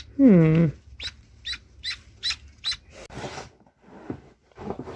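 Magpie ducklings peeping: short high peeps, each sliding down in pitch, about two a second through the first three seconds. About half a second in comes a brief low tone that falls in pitch, and from about three seconds in there is rustling.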